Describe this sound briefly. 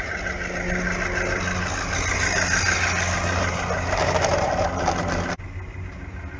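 A 16mm-scale garden-railway locomotive and wagon running close by, a steady hiss and rattle that grows louder as the train passes.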